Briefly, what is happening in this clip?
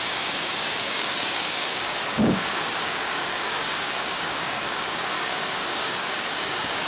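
Steam locomotive A428 (built 1909) hissing steadily and loudly as steam escapes beside the front of the engine.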